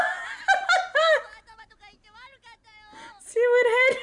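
A woman laughing in a few short bursts over the first second and a half, with quieter voices between and another voiced burst near the end.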